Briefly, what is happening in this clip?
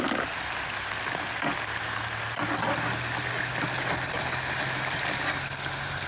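Breaded fish fillets deep-frying in hot oil in a pan, a steady sizzle and crackle. A few sharp knocks sound over it.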